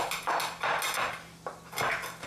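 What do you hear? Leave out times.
Black peppercorns crushed under the bottom of a saucepan on a plastic cutting board.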